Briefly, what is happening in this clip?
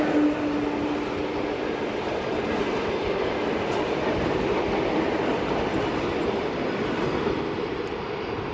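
ED4M electric multiple unit running along the track.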